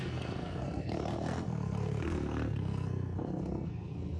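Sport quad ATV and car engines running loudly on the street, with a cluster of sharper noises between about one and two seconds in.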